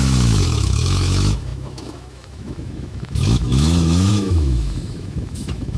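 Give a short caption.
Off-road 4x4 competition vehicle's engine revving hard in repeated bursts, pitch rising and falling, as it works up a steep muddy slope.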